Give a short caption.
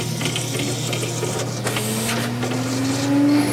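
Pioneer CLD-D925 LaserDisc player's mechanism whirring and clicking as it switches over to read side A, over a steady low hum.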